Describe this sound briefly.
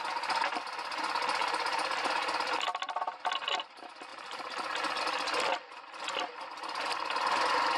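A 1991 BMW R100GS Paris-Dakar's air-cooled flat-twin engine running on the stand, picked up close from a handlebar mount. It is mostly steady, with a few sharp clicks and two brief drops in level that swell back up.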